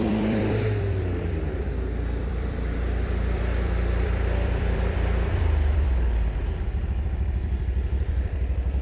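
Exmark stand-on mower's engine running close by. Its pitch drops about a second in, and it then runs lower and steadier as the mower moves off.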